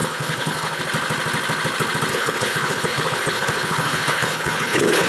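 Small Honda-clone single-cylinder four-stroke minibike engine idling steadily with an even putter just after its carburetor has been cleaned, while a carburetor adjustment screw is set with a screwdriver. About four and a half seconds in it revs up louder.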